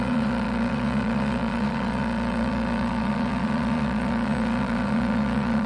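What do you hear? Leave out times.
Truck-mounted carpet cleaning machine running in the back of a van: a steady engine and vacuum blower drone with a strong low hum.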